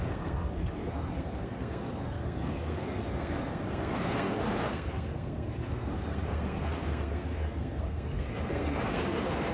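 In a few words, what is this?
ocean waves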